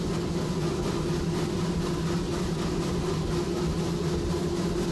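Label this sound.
steam whistle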